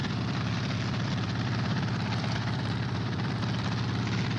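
Sikorsky HO4S helicopter in flight, its piston engine and rotor making a steady, even drone that holds the same pitch throughout.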